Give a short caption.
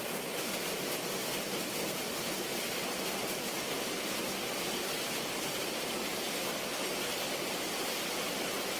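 Ice-making machine in an ice plant running with a loud, steady mechanical din while ice pours down its discharge chute into a steel hopper.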